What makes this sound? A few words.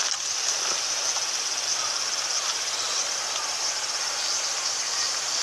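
insects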